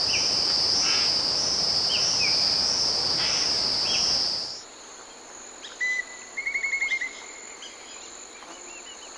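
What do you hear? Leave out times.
Tropical forest ambience: a loud insect chorus with a steady pulsing high trill.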